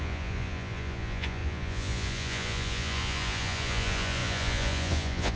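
Dodge Grand Caravan's 3.6-litre V6 idling, heard from inside the cabin, as the climate-control blower fan is turned up about one and a half seconds in, adding a steady rush of air. A sharp click near the end.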